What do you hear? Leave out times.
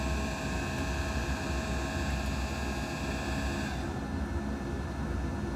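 Steady machine hum with a low rumble and a few faint steady tones.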